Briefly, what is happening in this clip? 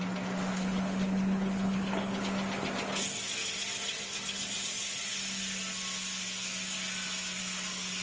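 Water-powered circular sawmill.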